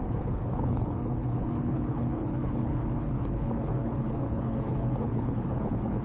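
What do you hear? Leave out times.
Steady wind and road rumble from an e-bike riding along, with a constant low hum underneath.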